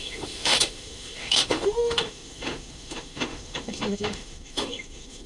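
Metal utensils clinking: a slotted steel ladle knocks against a steel kadhai and a steel plate as fried papads are lifted out. There are two sharp knocks, under a second and about a second in, then a string of lighter clinks.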